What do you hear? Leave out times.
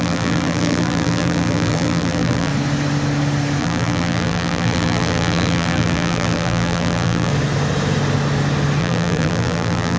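Large mining machinery running.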